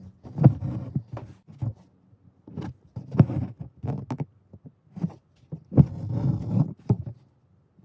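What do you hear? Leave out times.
Hand embroidery in chain stitch: a needle pierces the cloth and the thread is drawn through, making rubbing and scraping noises in irregular short bursts with silences between.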